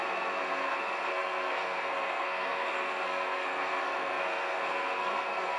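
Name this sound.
milling machine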